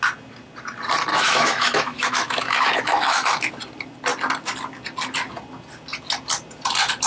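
Rubber drysuit wrist seal being stretched and slid over the hard plastic inner ring of a Santi Smart Seal: a run of short scrapes, rubbing and crinkling noises that come in clusters, busiest a second or two in and again near the end.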